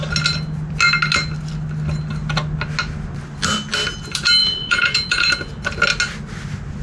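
Ratcheting torque wrench clicking in short bursts while the rear sprocket nuts are tightened one after another, with brief metallic clinks that ring for a moment.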